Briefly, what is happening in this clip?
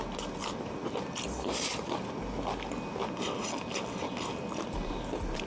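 Close-miked crunching and chewing of a breaded fried chicken tender, with many small irregular crisp crackles.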